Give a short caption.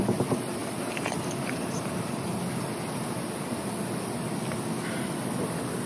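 Steady hiss of an interview room's background noise on the recording.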